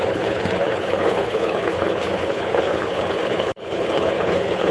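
Mixed vegetables and a freshly added chilli-onion masala sizzling steadily in oil in a pot, the frying stage that cooks off the masala's raw smell. A momentary gap about three-quarters of the way through.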